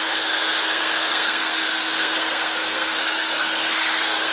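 Pressure washer foam cannon with a 1.1 mm orifice spraying a steady, hissing jet of snow foam, with a steady hum under it; the spray cuts off abruptly at the end.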